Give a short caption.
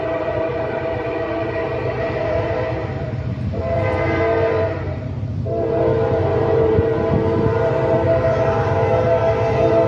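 Norfolk Southern freight train's locomotive horn blowing a chord of several notes in four blasts, the last two long, while the diesel locomotives approach.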